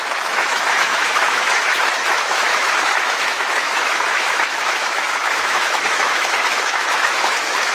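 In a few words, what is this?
applause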